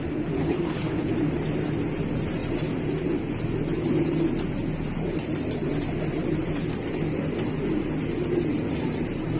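Fancy pigeons cooing steadily in a loft.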